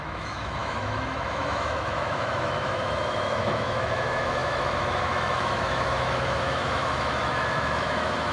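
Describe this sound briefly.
Semi-truck's diesel engine running at low speed as the tractor-trailer maneuvers.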